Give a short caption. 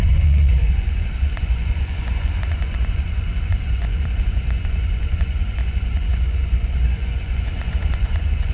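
Motorcycle engine and wind noise on the move, with a low steady running sound that swells and eases several times.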